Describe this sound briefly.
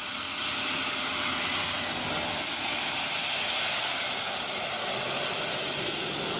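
Turbine engine fitted in the back of a minivan running: a steady jet roar with high whining tones.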